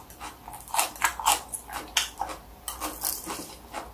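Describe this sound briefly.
A person chewing raw salad vegetables close to the microphone.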